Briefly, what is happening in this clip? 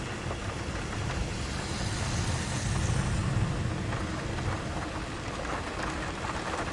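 Steady rain through a thunderstorm, with thunder rumbling.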